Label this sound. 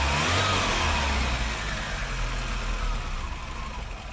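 car engine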